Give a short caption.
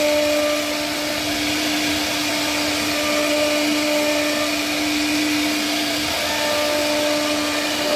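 CNC router spindle running with a steady whine while its bit carves curved grooves into a wooden door panel, over an even noise of cutting. A higher overtone fades in and out as the cut goes on.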